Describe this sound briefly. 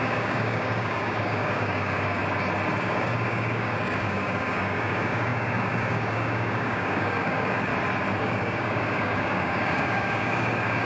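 Sightseeing boat's engine running steadily under way: a constant low hum mixed with the rush of water and spray along the hull.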